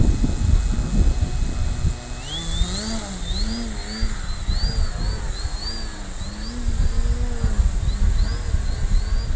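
Multiplex FunCub RC plane's electric motor whining up about two and a half seconds in as it takes off, its pitch then wavering up and down as it climbs away, over gusty wind rumble on the microphone.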